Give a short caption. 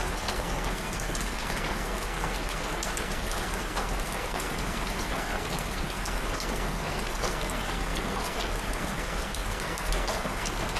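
Steady rain falling: an even hiss with scattered sharper ticks of individual drops, a couple of them louder.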